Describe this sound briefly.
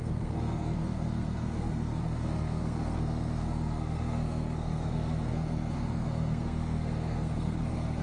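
Motorcycle engine running steadily while cruising, an even low drone that holds the same pitch throughout.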